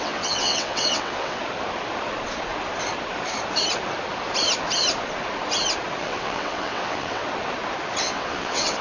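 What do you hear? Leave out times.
Steady rushing of a waterfall.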